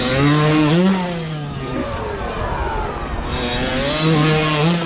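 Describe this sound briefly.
Dirt bike engines revving hard in repeated throttle blips.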